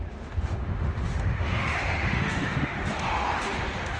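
Road traffic: a steady low rumble, with a passing vehicle's hiss swelling and fading over about two seconds in the middle.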